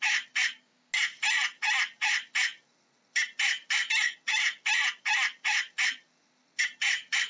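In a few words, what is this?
falcon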